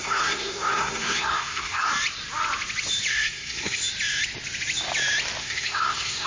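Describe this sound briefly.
Outdoor ambience.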